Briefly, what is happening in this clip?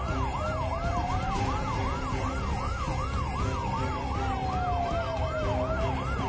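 Fire truck sirens.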